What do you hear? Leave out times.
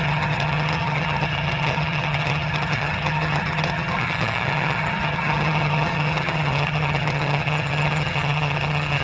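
Onboard sound of a Legends race car's Yamaha motorcycle engine running hard up a hillclimb. The engine note holds high and steady for long stretches with a few brief dips in pitch.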